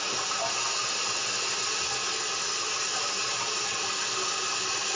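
Water hissing steadily through a toilet's shut-off valve and fill valve as the tank refills, the supply valve opened only partway.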